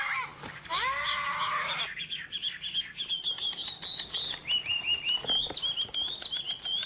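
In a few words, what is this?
birds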